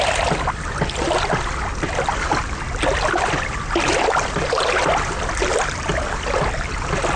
Lithuania, Mindunai, on lakeshore
evening on the lakeshore...lots of human sounds:)